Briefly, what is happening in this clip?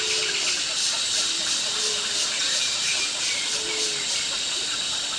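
Dense insect chorus.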